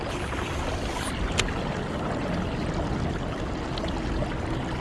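Steady rushing outdoor background noise with no clear rhythm, broken by one sharp click about one and a half seconds in and a fainter one near the end.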